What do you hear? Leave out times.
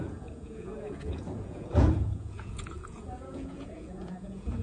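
A person chewing a mouthful of food close to the microphone.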